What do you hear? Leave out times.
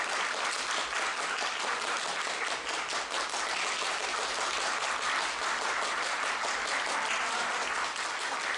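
Audience applauding, steady and dense clapping that holds at an even level throughout.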